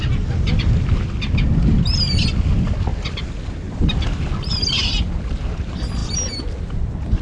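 Birds calling: three short, high-pitched, harsh calls a second or two apart, from gulls chasing a duckling. Wind buffets the microphone throughout.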